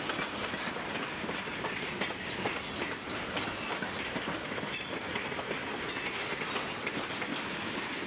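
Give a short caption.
Freight train tank cars and covered hopper cars rolling past close by: a steady, loud noise of steel wheels on the rails with irregular clicks and clacks as the wheels cross rail joints.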